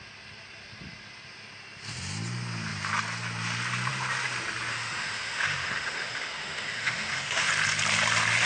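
Suzuki 4x4's engine revving as it drives through deep mud, with the tyres churning and splashing through mud and water. It comes in about two seconds in, rising and falling with the throttle, and gets louder toward the end as the vehicle comes closer.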